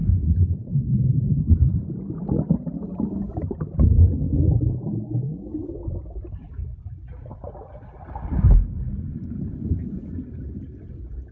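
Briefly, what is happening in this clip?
Water churning and bubbles rising around a swimmer, heard through a submerged phone: a muffled rumbling and gurgling that swells and fades in waves, with a few sharp knocks.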